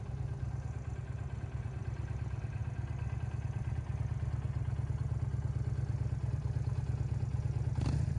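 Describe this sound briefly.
Yamaha Drag Star 250's air-cooled V-twin, fitted with an aftermarket muffler, idling steadily.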